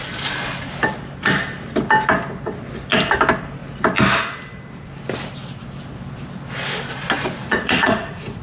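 Metal-backed brake pads being handled and fitted into a rear brake caliper. Short scraping rubs alternate with clusters of sharp clicks and clinks as the pads knock against each other and against the caliper.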